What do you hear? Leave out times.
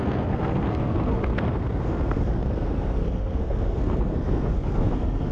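Steady wind buffeting the microphone of a camera mounted on a Vespa VXL 125 scooter riding at speed, about 40 to 75 km/h, with the scooter's running and road noise beneath it.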